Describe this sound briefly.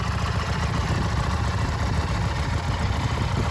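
2010 Buell 1125R's Rotax 1125 cc 72-degree V-twin idling through its standard exhaust.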